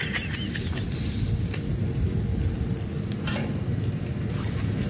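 Stingray sizzling on a wire rack over a charcoal brazier, with a couple of sharp clicks from metal tongs on the rack.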